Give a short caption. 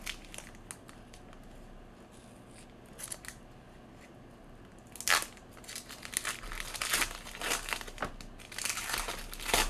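Foil wrapper of a Panini Elite trading-card pack being torn open and crinkled by hand.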